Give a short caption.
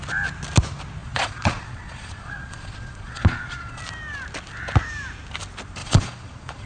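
A football being touched and kicked by foot: a scattering of sharp single thuds, three of them louder, with birds calling in the background.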